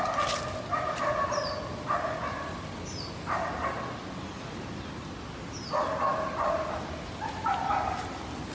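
Repeated short calls from birds, about six in a few seconds, with a few brief high falling chirps between them.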